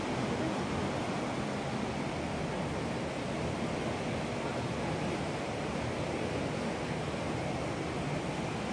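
Steady, even rushing of heavy rain and floodwater running down a flooded street.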